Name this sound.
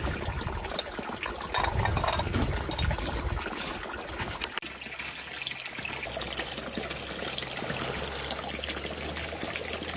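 water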